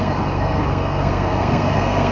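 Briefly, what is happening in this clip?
1967 Ski-Doo Olympique 250 snowmobile's two-stroke engine running at a steady, low speed as the sled moves along.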